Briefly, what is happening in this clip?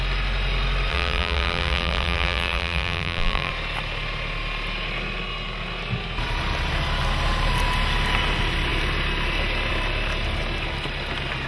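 Isuzu D-Max pickup's 1.9-litre common-rail diesel engine running as the truck drives slowly over rocky gravel off-road ground.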